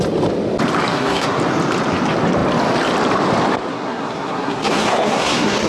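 Rushing river water with wind on the microphone, a steady noisy wash that changes character abruptly about a second in, again near four seconds and near five seconds.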